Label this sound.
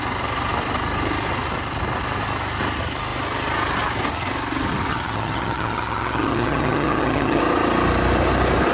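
motorcycle engine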